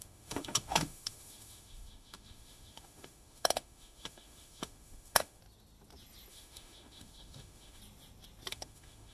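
Scattered sharp metallic clicks and light knocks from groove-joint pliers being set and worked on a spring hose clamp of a coolant hose, with a cluster of clicks about half a second in and single ones spread through the rest, over a steady low hum.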